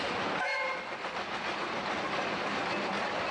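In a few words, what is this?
freight train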